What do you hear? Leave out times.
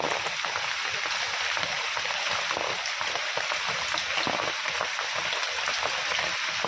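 Heavy rain falling, with many separate drops striking surfaces.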